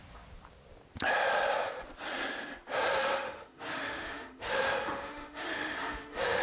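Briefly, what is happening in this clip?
A man panting hard, catching his breath after a tiring set of arm exercises.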